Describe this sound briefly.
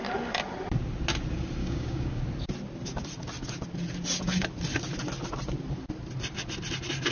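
A plastic brush scrubbing a rusty coil spring in quick scratchy strokes.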